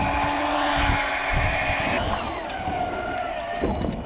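Electric deep-drop fishing reel's motor whining steadily, then switching off about two seconds in and winding down in pitch.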